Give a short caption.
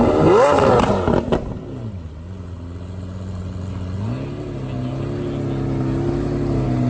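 Car engine idling and being revved in short throttle blips several times.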